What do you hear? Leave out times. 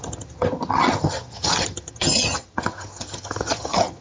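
Plastic shrink-wrap being torn and crinkled off a sealed trading card box, in irregular rips and rustles with a few sharp crackles.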